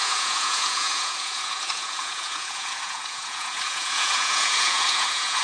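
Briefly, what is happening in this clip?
Sea surf washing and foaming over shoreline rocks.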